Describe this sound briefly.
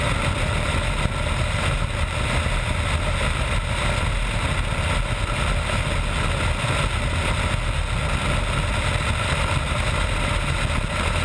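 BMW F650GS Dakar's single-cylinder engine running steadily at highway speed, mixed with steady wind rush on the bike-mounted microphone.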